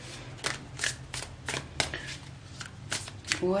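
A tarot deck being shuffled by hand: a run of quick, irregular card clicks, about five a second. A woman's voice begins near the end.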